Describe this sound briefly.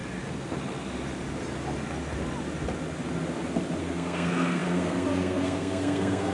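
Sky Trail gondola lift running: the cable and passing cars on the sheave wheels make a steady mechanical hum that grows louder throughout.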